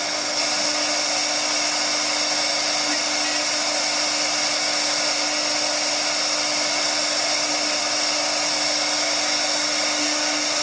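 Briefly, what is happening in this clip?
Tiptopcnc 1325 CNC router's spindle running steadily while its bit carves a relief pattern into MDF board. It makes a continuous, even whine over a hiss of cutting.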